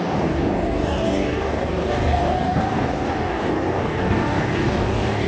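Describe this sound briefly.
Go-kart engine heard from the driver's seat, revving up and easing off again and again as the kart laps the track.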